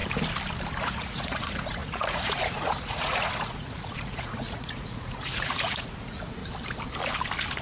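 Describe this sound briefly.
Bare feet wading and stamping through shallow muddy water.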